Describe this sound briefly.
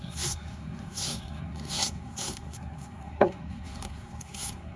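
Drawknife stripping bark from a freshly cut, sappy log: short, irregular scraping and tearing strokes as strips of bark peel cleanly away from the wood.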